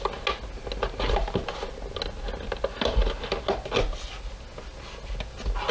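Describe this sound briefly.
Cardboard packaging being handled: irregular scrapes, rubs and sharp taps as the box is opened and a white inner tray is slid out of its outer sleeve.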